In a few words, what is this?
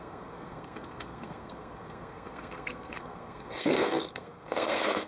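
noodle slurping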